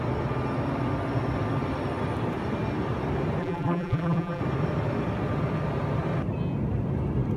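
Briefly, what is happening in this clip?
Steady cabin noise of an Embraer E195 airliner in flight: a constant rumble of airflow and engines with a faint steady whine.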